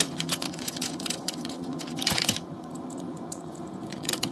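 Screwdriver working on a plastic truck grille: irregular sharp clicks and taps of the tool on the plastic, over a steady low hum.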